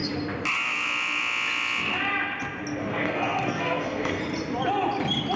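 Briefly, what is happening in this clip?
A basketball dribbled and bouncing on a hardwood court, with players' and bench voices calling out, all echoing in a large gym.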